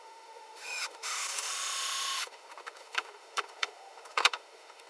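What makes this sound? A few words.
cordless drill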